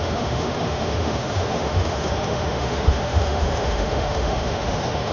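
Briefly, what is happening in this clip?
Shower spray running steadily.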